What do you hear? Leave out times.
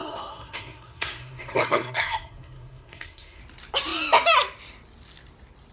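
Children laughing and giggling in three short bursts.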